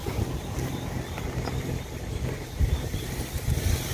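Wind buffeting the microphone outdoors: an uneven low rumble that comes and goes, with a faint hiss above it.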